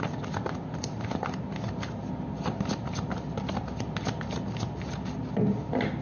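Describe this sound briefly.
Tarot cards being shuffled and handled by hand: a run of quick, light card snaps and flicks.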